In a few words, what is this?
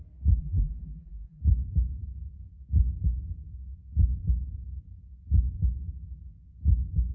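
heartbeat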